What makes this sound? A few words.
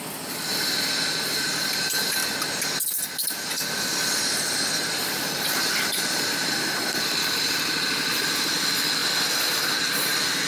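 insects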